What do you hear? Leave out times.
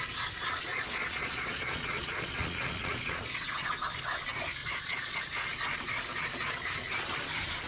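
Handheld bathing hose spraying conditioner water steadily into a wet dog's thick coat, the spray driving out loosened undercoat.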